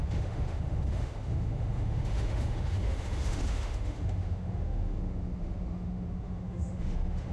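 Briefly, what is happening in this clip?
Scania N94 double-decker bus on the move, heard from the upper deck: the diesel engine and driveline drone with a steady whine, and the body and fittings rattle and knock.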